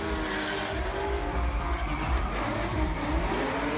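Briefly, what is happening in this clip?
Several BMW drift cars sliding in tandem, their engines revving up and down at high revs over the squeal of spinning tyres.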